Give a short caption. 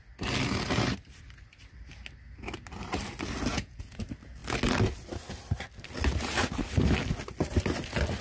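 A cardboard shipping box being opened by hand: tape and cardboard ripping in irregular bursts, with the packaging inside rustling and crinkling and a few sharp knocks.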